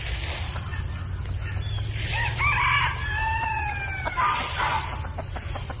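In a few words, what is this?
rooster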